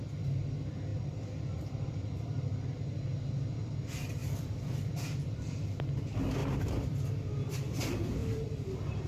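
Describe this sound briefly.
Steady low room hum with scattered light clicks and handling noises.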